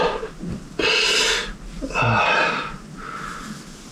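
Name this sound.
breathing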